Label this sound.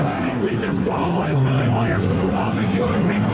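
drag racing car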